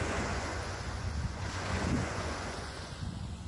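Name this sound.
ocean waves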